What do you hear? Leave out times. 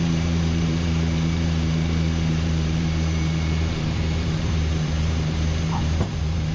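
De Havilland DHC-6 Twin Otter's two PT6A turboprop engines and propellers heard from the cockpit during landing.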